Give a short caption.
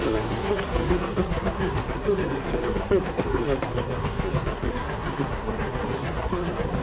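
Steam-hauled passenger train running at a measured pace behind Bulleid Battle of Britain class Pacific 34053, heard from the train.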